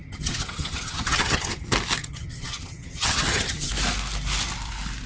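A white wrapping bag of packaging crinkling and rustling as it is handled and turned over, in irregular bursts, loudest about three to four and a half seconds in.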